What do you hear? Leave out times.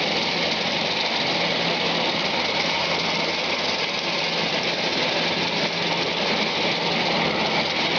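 Peanut shelling machine running steadily while peanuts are fed into its hopper: a dense, even mechanical noise from the shelling drum and blower fan over a steady low hum.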